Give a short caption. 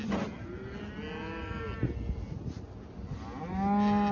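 A herd of cattle mooing and bawling over and over, the calls overlapping one another, some deep and some higher-pitched.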